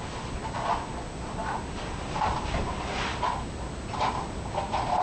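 Soft, irregular scrapes and ticks, a few a second, as the seeds and stringy pulp are dug out of an opened ripe squash. The strings cling to the flesh and have to be worked loose.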